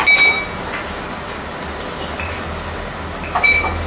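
A Go game clock being pressed twice, each press a sharp click followed by a short high beep, about a third of a second in and again near the end. Fainter clicks of stones come in between.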